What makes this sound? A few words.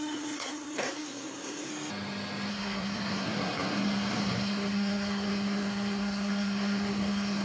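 lathe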